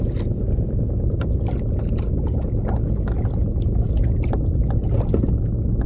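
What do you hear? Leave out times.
Steady low rumble aboard a small outrigger fishing boat at sea, with scattered light clicks of fishing line and tackle being handled.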